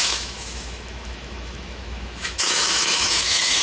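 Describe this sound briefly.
Smoking-hot cooking oil ladled over a heap of shredded green onions on steamed rockfish, hissing and crackling loudly.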